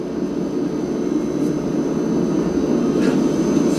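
Steady low rumbling drone from a TV drama's soundtrack, slowly getting louder, with a faint high whine above it.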